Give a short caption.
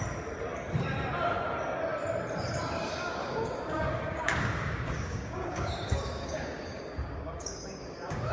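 Basketball dribbling on a hardwood gym floor, with repeated bounces and voices calling out, all echoing in a large gymnasium.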